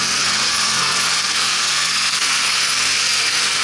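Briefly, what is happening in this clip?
Riding lawn mower's small engine running steadily with an even drone and a strong high hiss.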